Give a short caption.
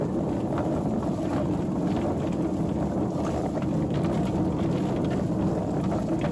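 SuxiDi 110V electric chicken plucker running steadily and loudly, its spinning drum tumbling a turkey against the rubber plucking fingers while a hose sprays water into the drum.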